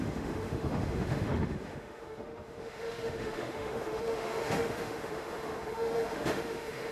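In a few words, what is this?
freight train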